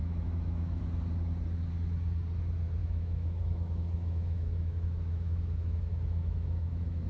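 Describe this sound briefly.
A light aircraft's piston engine and propeller droning steadily, heard from inside the cabin.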